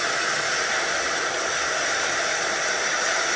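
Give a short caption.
Steady hiss of a gas torch flame burning, with a few light metallic clicks from hand tools.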